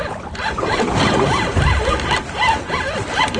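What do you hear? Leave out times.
Spinning reel being cranked steadily, its gears and bail giving a fast, continuous rattling whir as line is wound in against a fish hooked about 200 feet down.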